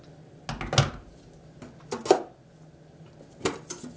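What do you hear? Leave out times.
Someone making a cup of tea: scattered knocks and clinks of a ceramic mug and kettle on a worktop, and water poured from an electric kettle into a mug, over a low steady hum.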